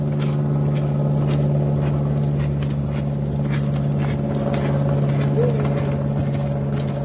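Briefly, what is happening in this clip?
Quarter Horse mare loping in a sand arena.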